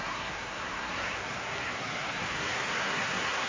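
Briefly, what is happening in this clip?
Wadden Sea shore ambience: a soft, even wash of water and surf that swells and eases a few times.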